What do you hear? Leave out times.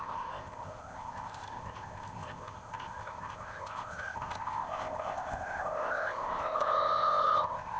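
A large flock of domestic hens clucking and calling all at once, a dense, overlapping chorus.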